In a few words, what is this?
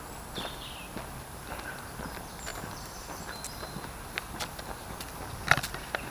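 footsteps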